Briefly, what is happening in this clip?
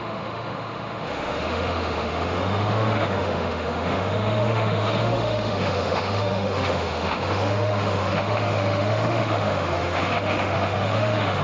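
Sonalika DI 45 RX tractor's diesel engine running loud, its revs rising and falling over and over.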